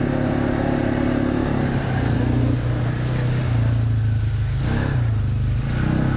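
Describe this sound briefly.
ATV engine running steadily as the quad rides along a dirt trail.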